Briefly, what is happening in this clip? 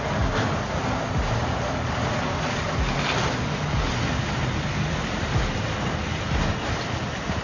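Steady rattling and clattering of a long line of metal shopping carts being pushed across asphalt.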